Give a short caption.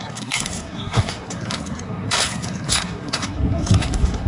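Exhibition drill rifle being spun, tossed and caught.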